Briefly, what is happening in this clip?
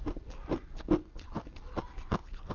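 A person biting and chewing ice chunks coated in frozen matcha powder.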